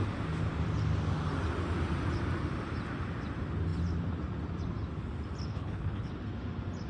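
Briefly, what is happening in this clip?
City street traffic noise.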